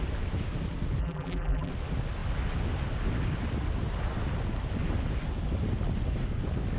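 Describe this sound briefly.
Wind buffeting the microphone over the rush of water along the hull of a sailboat under way in choppy seas.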